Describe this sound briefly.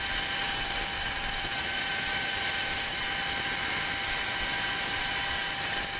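Drill press running with a 1-inch Forstner bit boring holes in plywood: a steady motor whine over the noise of the bit cutting.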